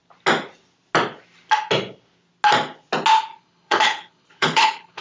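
Table tennis rally: the plastic ball struck back and forth by paddles and bouncing on the table, about ten sharp clicks, several with a short ringing pong.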